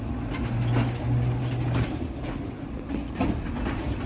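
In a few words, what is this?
tram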